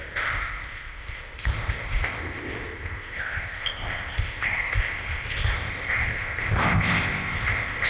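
Futsal ball kicked and bouncing on a hard sports-hall floor, echoing in the hall, with short squeaks of players' shoes on the floor and a louder burst of noise about seven seconds in.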